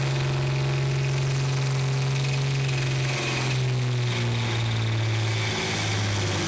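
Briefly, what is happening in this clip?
Deutz tractor's diesel engine running flat out under full load while pulling a weight sled. Its pitch holds steady for most of the pull.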